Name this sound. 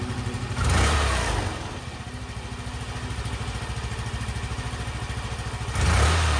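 scooter engine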